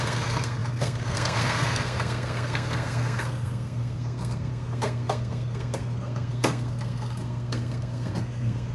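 O-gauge three-rail toy train rolling on the layout track over a steady low electrical hum, stopping about three and a half seconds in. After that the hum goes on with a few scattered clicks.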